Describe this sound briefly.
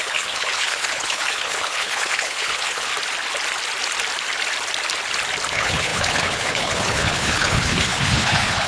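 A forest stream flowing and splashing in a steady rushing hiss, a nature recording presented as a KISSonix HDFX 3D-audio demonstration.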